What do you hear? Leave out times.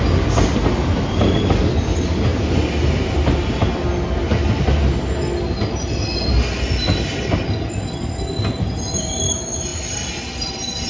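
A train running past close by, with a heavy rumble and wheels clacking over rail joints.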